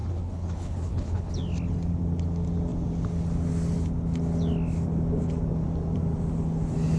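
A steady low motor hum over a heavy low rumble, with two short high whistles falling in pitch, one about one and a half seconds in and one about four and a half seconds in.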